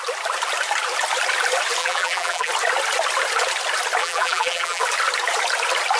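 Steady fine crackling hiss like trickling water, with no low rumble, fading in over the first second.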